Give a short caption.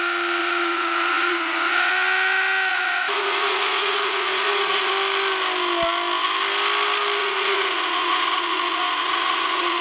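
Corded rotary multi-tool spinning a small wire brush against a bare aluminium fuel tank to strip paint: a steady, high motor whine whose pitch wavers slightly as the brush is worked over the metal.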